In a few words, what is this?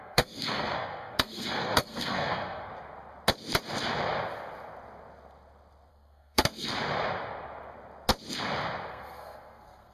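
gunfire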